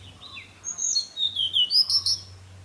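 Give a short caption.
Tickell's blue flycatcher singing.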